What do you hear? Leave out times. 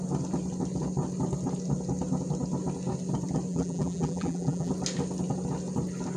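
Biryani pot of chicken masala simmering steadily on the stove under its layer of rice, a fine bubbling crackle over a constant low hum.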